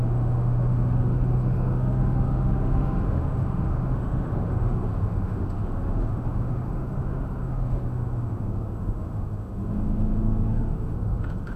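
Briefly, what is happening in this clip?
Toyota MR2 AW11's mid-mounted engine, heard from inside the cabin, running hard at track speed over road and wind noise.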